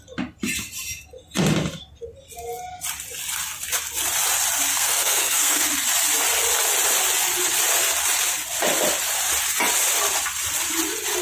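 A sharp knock about one and a half seconds in as the metal pot-stand grate is set down on the stove, then continuous crinkling of clear plastic wrap as the plastic-wrapped portable gas stove is handled.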